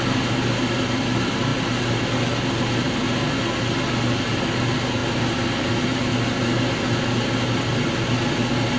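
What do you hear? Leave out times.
Steady electric hum with an even hiss, like a fan or kitchen appliance motor running.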